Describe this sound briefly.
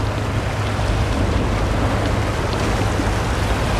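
Wind buffeting the microphone over water washing and lapping, with a steady low rumble beneath.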